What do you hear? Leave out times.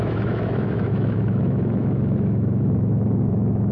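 P-47 Thunderbolt fighters' Pratt & Whitney R-2800 radial piston engines running at takeoff power, a loud, steady drone with a deep hum, as the first pair of planes takes off.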